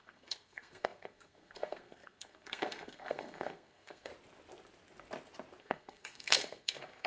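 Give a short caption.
Crab leg shells being cracked and snapped apart by hand, with crunching and chewing as the meat is eaten. The sound is a run of irregular, crisp cracks and crunches.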